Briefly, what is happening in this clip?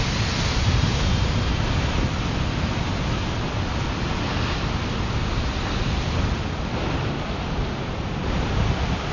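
Large surf crashing against a lava-rock sea cliff.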